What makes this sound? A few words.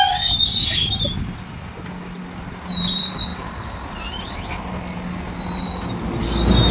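garbage truck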